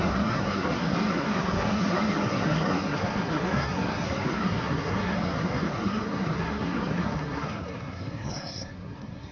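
Steady rushing road and wind noise from a car driving fast alongside a freight train. It eases off about seven and a half seconds in.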